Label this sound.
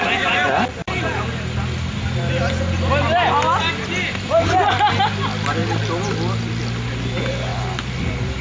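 shouting voices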